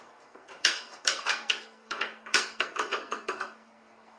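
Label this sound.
electrical box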